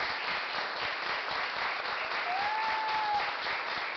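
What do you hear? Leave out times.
Small group of people applauding in a room.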